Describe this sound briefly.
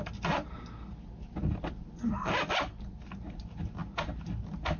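Scattered clicks, snaps and short scrapes of 3D-printed plastic parts being handled: the folding grip of a 3D-printed airsoft FPG taken off, fitted back onto the body and swung open.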